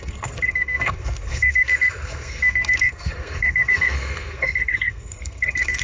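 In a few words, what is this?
car door chime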